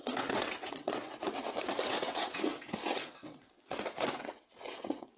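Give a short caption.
Brown packing tape and plastic wrapping being cut and torn off a cardboard parcel, with continual crinkling, rustling and sharp ripping sounds.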